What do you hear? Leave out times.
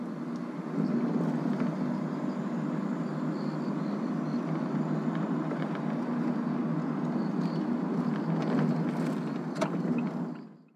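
Car driving slowly, heard from inside the cabin.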